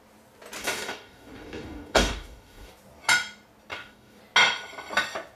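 Cutlery rattling in a kitchen drawer, then a sharp knock and several ringing clinks as a plate and a metal knife are handled and set down on the countertop.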